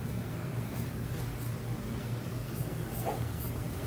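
Steady low hum of background noise with a few faint, light ticks scattered through it.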